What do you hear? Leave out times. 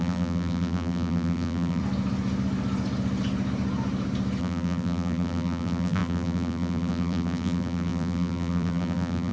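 A steady low hum at an even level, with faint scattered scrapes and ticks from a hand peeler and knife working raw potatoes.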